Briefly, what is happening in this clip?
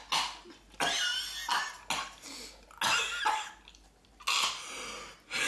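A man coughing in a string of short, harsh bursts, mixed with laughter.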